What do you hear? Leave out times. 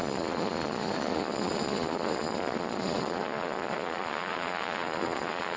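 FPV model aircraft in flight, heard through its onboard camera microphone: wind rushing steadily over the mic over a constant hum from its motor and propellers.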